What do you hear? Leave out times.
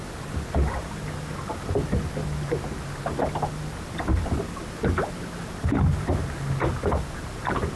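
Small waves slapping irregularly against the hull of a bass boat, many short splashy knocks.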